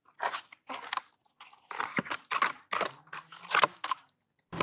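Baby macaque chewing on food held in its hands: a string of short crunchy bursts, about eight of them with brief pauses between. Near the end it gives way to a steady hiss.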